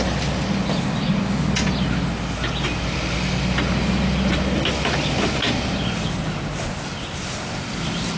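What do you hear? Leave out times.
An engine running steadily at idle, a low, even hum, with a few sharp knocks and clicks scattered over it.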